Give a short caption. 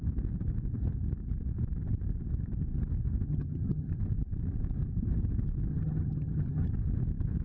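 Motorcycle cruising at steady highway speed: a constant low rumble of wind on the action camera's microphone over the engine's even drone.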